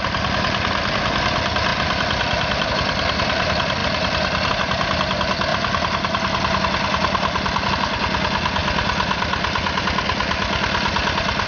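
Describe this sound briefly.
Single-cylinder Yanmar diesel engine of a Quick G1000 two-wheel hand tractor, running steadily under load as it plows wet paddy mud.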